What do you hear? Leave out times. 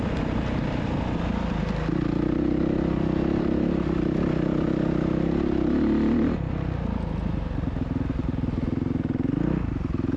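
Motocross bike engine running under load as it climbs a rocky trail, heard from on the bike.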